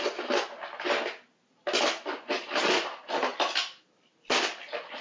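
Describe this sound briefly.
Toy trains clicking and clattering against each other as they are handled and set down, in quick bursts with two short pauses.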